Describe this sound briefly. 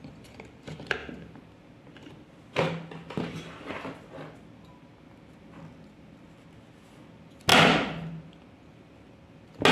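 Irregular clicks and knocks of a MOSFET on its metal heatsink and a screwdriver being handled on a workbench while the MOSFET is fitted.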